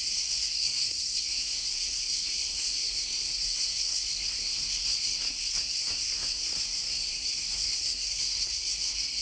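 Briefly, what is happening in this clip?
Cicadas singing in chorus, a steady high-pitched buzz that does not let up.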